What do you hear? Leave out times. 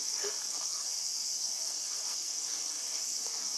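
Steady, high-pitched insect chorus, with scattered light clicks and taps over it.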